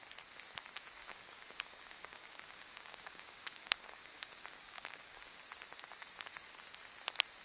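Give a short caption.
Light rain: scattered drops tapping irregularly close by over a steady faint hiss.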